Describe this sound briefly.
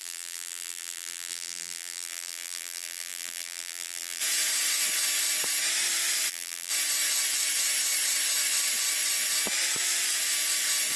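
Angle grinder running continuously, its disc grinding a steel knife blade with a high hiss over the motor's whine.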